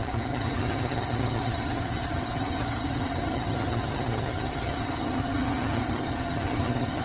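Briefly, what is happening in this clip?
Sieg Super X3 mill-drill, CNC-converted and used as a lathe, running with its spindle at about 800 RPM as a lathe tool takes a light, slow-feed pass on a 6061 aluminum bar: a steady machine whine.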